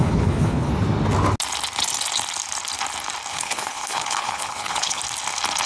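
Low outdoor background rumble for about two seconds, then butter sizzling in a hot pan with brown sugar, a steady hiss full of small pops, which stops suddenly near the end.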